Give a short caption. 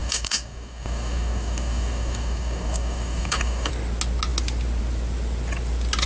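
Plastic LEGO Technic parts clicking and snapping together as pins and beams are pushed into place by hand.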